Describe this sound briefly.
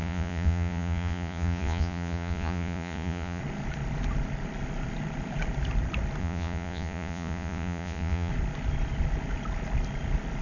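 Small waves lapping against the rocks of a lakeshore, with gusty wind rumbling on the microphone and a few faint ticks.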